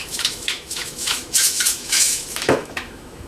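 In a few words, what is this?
pepper mill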